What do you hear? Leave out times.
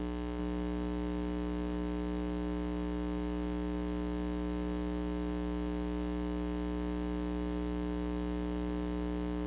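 Steady electrical mains hum, a low buzz that never changes, with no other sound over it.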